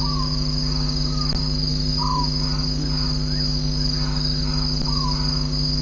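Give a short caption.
Night ambience of a steady high insect trill, like crickets.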